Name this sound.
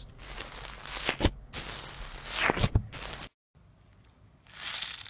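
slime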